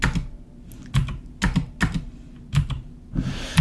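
Computer keyboard keystrokes: a handful of sharp key clicks in small groups with short pauses between, as code is cut and the cursor moved in a text editor.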